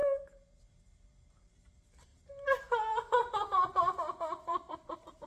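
A woman's high-pitched, wordless squeal of delight, twice: a short one at the start and a longer one about two and a half seconds in that wavers and slowly falls in pitch.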